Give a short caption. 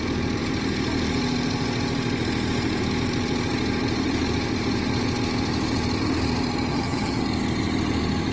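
Tractor diesel engine running steadily while it drives the hydraulics of a tractor-mounted backhoe digging soil.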